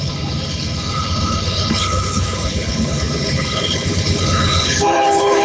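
Union Pacific diesel freight locomotives approaching with a steady low engine rumble; about four and a half seconds in, a short blast of the locomotive's air horn, a chord of several tones and the loudest sound.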